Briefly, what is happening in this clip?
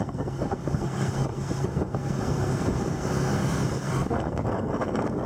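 Motorboat engine running steadily at speed while towing a tube, under wind buffeting the microphone and the rush of the wake.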